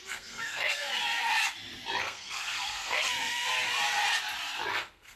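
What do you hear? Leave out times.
Pigs in a pen calling over and over, a run of noisy grunts and squeals.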